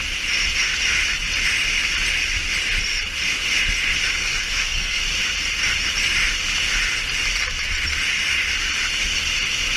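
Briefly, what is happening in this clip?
Steady rush of wind buffeting the camera microphone during a fast straight downhill ski run, with the hiss of skis running over packed snow.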